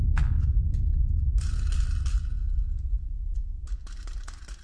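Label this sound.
rumble and clicks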